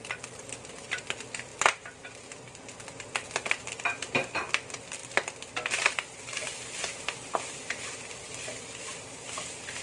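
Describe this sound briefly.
Julienned carrots and ground meat sizzling in a wok while a wooden spatula stirs and scrapes them, with frequent irregular knocks of the spatula against the pan.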